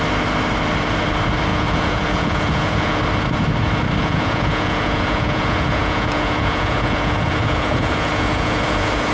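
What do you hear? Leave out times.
An engine running steadily with an even hum.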